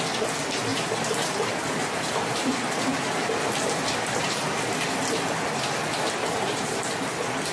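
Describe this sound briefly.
Steady rain falling, an even hiss with scattered individual drops ticking out sharply above it.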